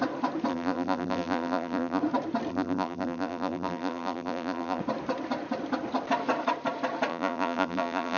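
Three-cylinder Callesen 427 CO ship's engine running steadily under way, an even beat of knocks at roughly five a second.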